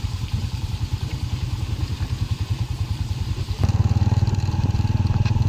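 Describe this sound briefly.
Small motorcycle engine running with an even, rapid exhaust pulse.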